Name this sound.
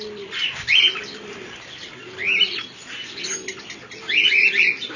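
parrots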